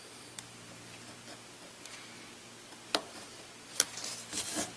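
A few faint ticks, then two sharp clicks about a second apart, followed by brief scratchy rubbing sounds near the end: small handling noises of hand work.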